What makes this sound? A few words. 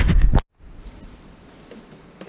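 handling noise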